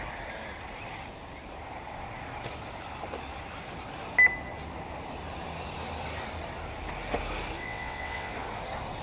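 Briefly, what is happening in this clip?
Electric 1/8-scale RC buggies running on the dirt track, a steady whir of motors and tyres.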